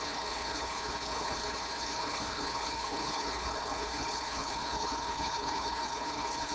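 Wet ring dental vacuum pump running steadily with a constant whine, its inlet blocked off so no air flows through it. Starved of air, the pump is heating up, and it is weak: it pulls only about 14 with the inlet blocked instead of the 25 it should reach.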